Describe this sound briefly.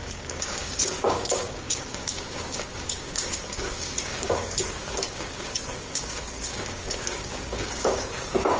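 Silicone spatula stirring and scraping thick grated apple in a non-stick pan.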